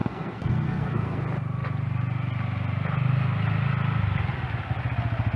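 Yamaha motorcycle engine starting about half a second in, then idling with an even pulsing beat that grows louder near the end.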